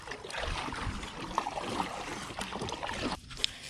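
Kayak paddle strokes: the blade dipping and pulling through the water with irregular splashes and drips as the kayak is turned around.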